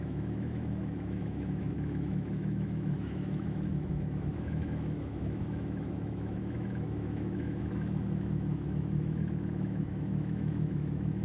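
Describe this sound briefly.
Jet ski engine running steadily, a constant hum with no change in speed.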